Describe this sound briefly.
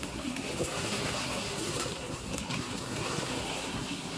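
Steady wind rumbling on the microphone, with river water washing in the shallows.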